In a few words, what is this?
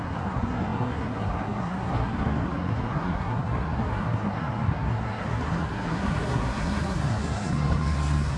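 traffic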